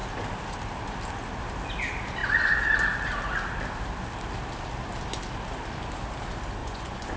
Soundscapes > Nature
After rain - birds, great ocean road, Australia
road, ocean, Australia, great, After, birds, rain